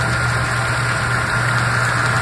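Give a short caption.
Steady outdoor background hiss with a low, even hum underneath; no bird calls stand out.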